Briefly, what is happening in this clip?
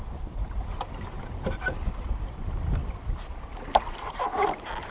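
Wind buffeting the microphone of a kayak at sea: a low rumble that swells and fades, with water against the hull and scattered light knocks and clicks as fishing gear is handled.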